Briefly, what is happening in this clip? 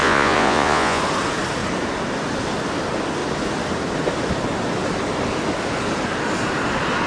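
Cars passing one after another on a coastal bridge road, each a slow rising and falling rush of tyre and engine noise, over a steady wash of wind and surf.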